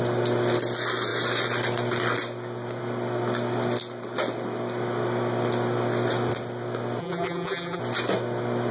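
Wrapping paper rustling and crinkling as small hands tear it off a cardboard gift box, with a longer stretch of rustling about half a second in and scattered light taps and crackles, over a steady low hum.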